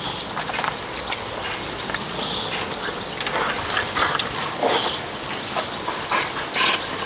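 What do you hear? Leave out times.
Boxer dog tugging and biting at a knobby bicycle tyre caught in a shrub: irregular short scrapes and rustles of rubber against branches and leaves, mixed with the dog's own short noises.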